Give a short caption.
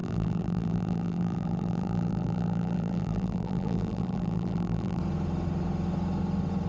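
Motorcycle engine running at road speed. Its note dips and climbs again a few times as the bike changes speed or gear, over a steady rush of noise.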